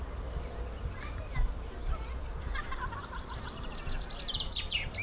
rurberg, lakeside at the open swim areal
walking on the meadow of the open swim areal on a saturday evening.
In the distance the local brass orchestra at the seasonal public ministry celebration
soundmap d - social ambiences and topographic field recordings
Simmerath, Germany, 28 June 2010